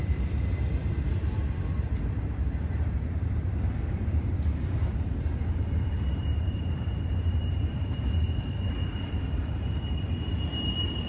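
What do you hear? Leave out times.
CSX freight train rolling past with a steady, loud low rumble of cars on the rails.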